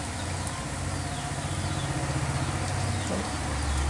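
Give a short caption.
Unniyappam batter balls frying in bubbling coconut oil in a multi-cup unniyappam pan: a steady sizzle over a low rumble, with a few short high chirps scattered through.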